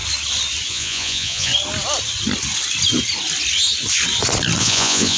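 A herd of pigs grunting as they forage, with short low grunts scattered throughout and one louder burst of sound about four seconds in.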